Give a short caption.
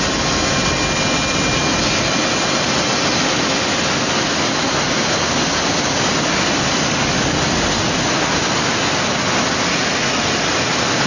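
1997 IMA Quadroform C 80/280 CNC woodworking machining centre running: a loud, steady rushing noise from its spindle head and dust extraction.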